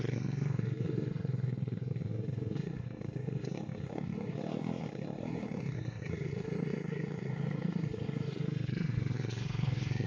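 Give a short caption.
A 125cc pit bike's single-cylinder four-stroke engine revving up through the gears.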